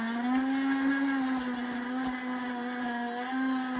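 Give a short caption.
SC-1589 multifunction countertop blender's motor running at high speed, crushing chunks of fruit.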